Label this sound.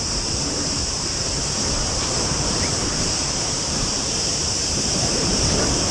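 ocean waves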